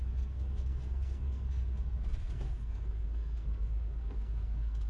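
1990 Fleetwood Bounder motorhome heard from inside its cab, engine and chassis making a steady low rumble as it rolls slowly forward, with faint scattered rattles.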